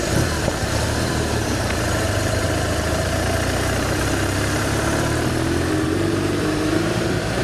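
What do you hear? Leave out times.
Engine of the filming vehicle heard from onboard, climbing a mountain road, its pitch rising and falling repeatedly as the throttle opens and eases, over steady wind noise.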